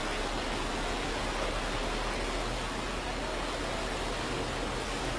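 Steady rushing and churning of floodwater as a tanker tractor-trailer plows through it, pushing up a bow wave.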